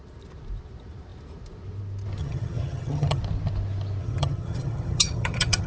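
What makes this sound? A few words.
ratchet wrench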